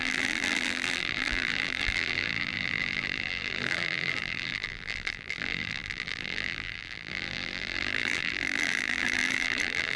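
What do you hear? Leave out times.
KTM 250 four-stroke motocross bike's engine, heard from on board, revving up and down as the rider works the throttle and gears around a dirt track.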